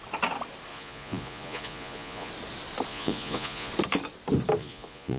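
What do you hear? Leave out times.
A small boat being paddled through still water: irregular paddle splashes and sharp knocks against the hull.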